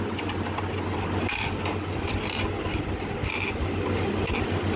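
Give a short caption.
Scattered clicks and light knocks of a plastic Hyundai Creta fog-lamp housing and its small screws being handled as its nuts are undone, over a steady low hum.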